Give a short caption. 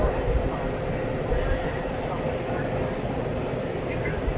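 Outdoor camera-microphone audio at a standing passenger train: wind rumbles on the microphone in gusts, with a steady faint hum beneath and faint distant voices.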